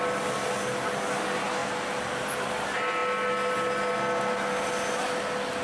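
Big Ben, the Great Bell of the Westminster clock tower, striking six o'clock. One strike comes about two and a half seconds in, while the ringing of the previous strike dies away before it, over steady traffic noise.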